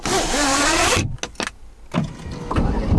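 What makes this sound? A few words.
car engine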